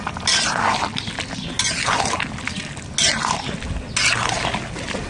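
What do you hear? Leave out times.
Metal spatula scraping and stirring through a thick curry in a large aluminium karahi.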